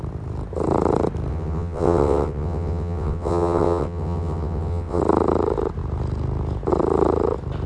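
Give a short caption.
Domestic cat purring close up.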